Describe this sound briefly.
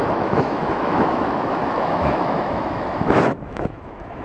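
Steady rush of surf and flowing water with wind on the microphone.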